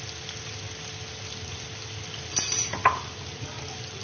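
Hot cooking oil in a wok sizzling and bubbling steadily, ready for deep-frying battered broccoli. About two and a half seconds in comes a brief, much louder burst of noise, with a smaller one just after.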